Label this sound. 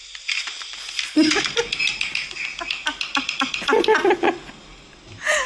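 laughter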